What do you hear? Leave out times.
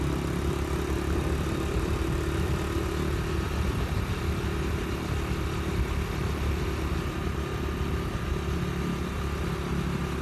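Honda Dream motorbike's single-cylinder four-stroke engine running steadily while riding at cruising speed, heard from the saddle over a steady rush of wind and road noise.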